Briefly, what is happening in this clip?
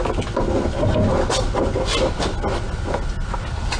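Irregular small metallic clicks and taps of a hand tool turning and seating bolts on an outboard motor's lower unit.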